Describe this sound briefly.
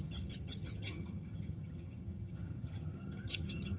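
Velvet-fronted nuthatch calling.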